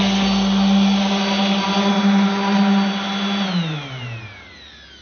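Electric orbital sander running steadily against a boat's hull while sanding the bottom ahead of new bottom paint, with a steady hum. A little over three and a half seconds in it is switched off, and the hum falls in pitch as the motor spins down.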